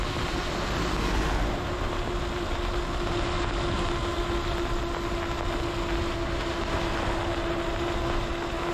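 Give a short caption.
Lyric Graffiti e-bike's electric motor whining steadily at speed.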